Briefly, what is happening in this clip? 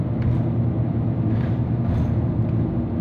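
Inside a New Flyer Xcelsior XDE60 diesel-electric hybrid articulated bus: a steady low engine drone under the hybrid drive's electric whine, which falls in pitch as the bus slows down.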